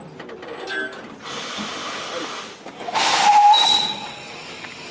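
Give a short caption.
Steam locomotive venting steam.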